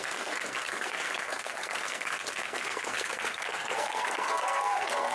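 Small theatre audience applauding at a curtain call: dense, fast, steady clapping. Several high, wavering tones join the clapping about three and a half seconds in.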